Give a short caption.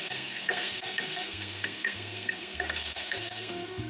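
Beef stir-frying in a stainless steel frying pan: a steady sizzle, with irregular clacks and scrapes of a wooden spatula stirring against the pan.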